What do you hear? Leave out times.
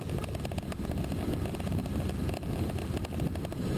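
Motorcycle engine running on the move.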